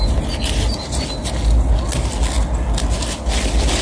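Scissors snipping through mustard green stems: three sharp snips, the last two about a second apart.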